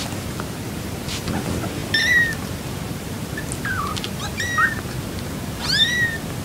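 Young kittens mewing: about four short, high-pitched mews, the first about one and a half seconds in and the last near the end, with a few faint rustles from the squirming pile.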